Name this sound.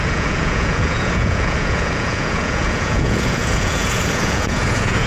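traffic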